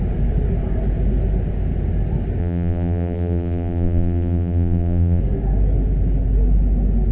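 Paris Métro MP 05 rubber-tyred train running through a tunnel, heard from on board: a steady low rumble.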